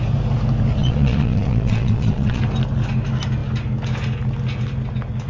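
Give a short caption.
Pickup truck engine running at low revs as it pulls away towing a loaded utility trailer, with scattered light clicks and rattles.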